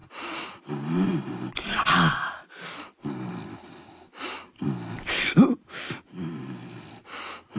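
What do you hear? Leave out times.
A woman's voice doing the possessed girl's wordless demon sounds: a rapid run of throaty, growling vocal bursts and harsh gasping breaths.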